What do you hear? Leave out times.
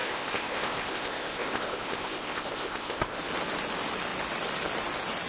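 Steady heavy rain falling on stone and concrete, with rainwater running along a channel.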